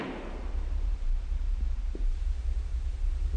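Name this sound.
impact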